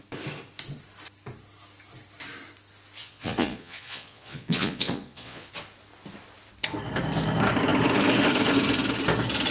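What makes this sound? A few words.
woodworking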